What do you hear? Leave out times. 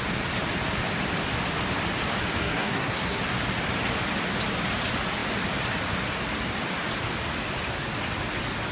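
Steady downpour of rain falling on roofs, pavement and trees, with scattered sharp drop hits through it.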